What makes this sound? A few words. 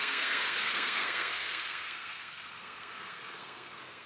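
waves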